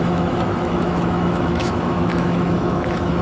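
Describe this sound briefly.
Mitsubishi Lancer's four-cylinder engine idling with a steady low hum.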